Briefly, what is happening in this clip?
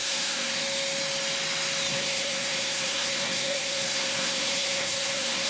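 Craftsman shop vac running steadily with a constant whine, its floor nozzle being worked over carpet.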